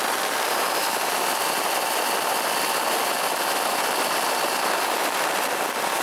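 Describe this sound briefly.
Paramotor engine and propeller running steadily in flight, a constant engine note over a rush of air noise.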